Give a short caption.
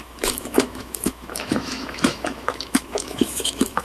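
Close-miked chewing and wet mouth sounds of someone eating raw sashimi and rice.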